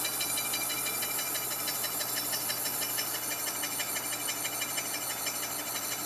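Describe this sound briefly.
Kearney & Trecker horizontal milling machine running a slitting-saw blade through an aluminum water neck: a steady mechanical whir with a ringing saw tone.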